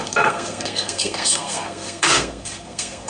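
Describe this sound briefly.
Soup being served from a pot into a ceramic bowl: repeated sharp clinks and knocks of a serving utensil against the pot and the bowl, over a steady low hum.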